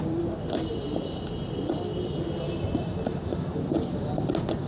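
A dog's teeth knocking and gnawing on a weathered wooden plank: a handful of sharp, irregular taps, the loudest about half a second in, with a quick double tap near the end.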